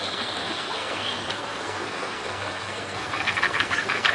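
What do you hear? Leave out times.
Wetland ambience.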